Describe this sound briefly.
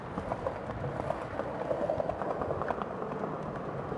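Skateboard wheels rolling along a concrete sidewalk: a steady rough rumble with a dense patter of small clicks and rattles from the pavement surface.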